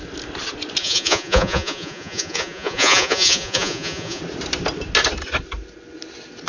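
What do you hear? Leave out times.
Irregular clicks, clinks and light knocks of small metal engine parts and fittings being handled, some much louder than others, with no engine running.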